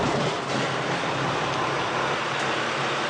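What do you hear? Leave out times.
Ignition key clicks.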